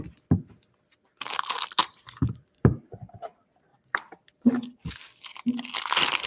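Foil wrapper of a football trading-card pack being torn and crinkled, in a burst about a second in and again from about four and a half seconds in, with a few light clicks and taps between.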